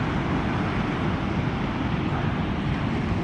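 Steady low rumble of breaking surf, even and unbroken.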